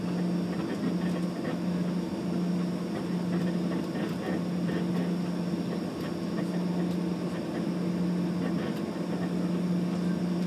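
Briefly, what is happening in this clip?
Engines of a small regional airliner running at low power during taxi, heard inside the cabin: a steady low drone that slowly wavers, over an even rush of cabin noise.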